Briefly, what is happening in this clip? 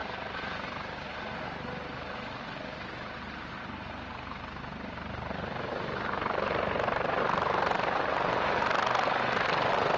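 Helibras HM-1 Panthera (Eurocopter AS565 Panther) military helicopter, turbines and fenestron tail rotor running as it hovers low.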